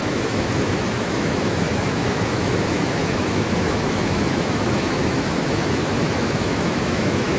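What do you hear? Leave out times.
Mountain stream rushing over boulders in small cascades: a steady, even roar of white water.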